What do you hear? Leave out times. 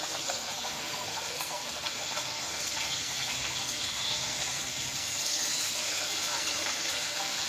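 Spinach chaklis deep-frying in hot oil.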